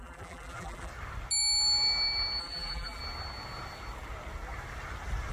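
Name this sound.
bell ding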